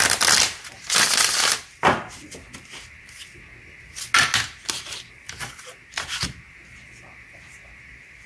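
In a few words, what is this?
playing cards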